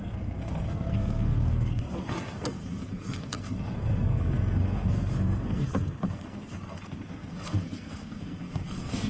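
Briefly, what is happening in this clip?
Wind rumbling on the microphone aboard a small boat on open water, swelling and easing, with a few light knocks.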